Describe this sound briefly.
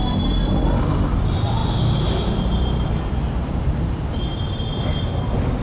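City street traffic: a steady low rumble of engines and tyres.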